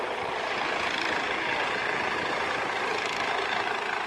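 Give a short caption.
Rescue helicopter approaching to land.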